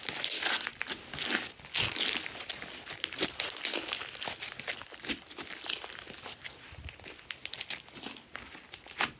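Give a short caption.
Hands squishing, poking and kneading a large mound of glossy slime: irregular bursts of sticky crackling and popping clicks as the slime is pressed and air pockets squeeze out.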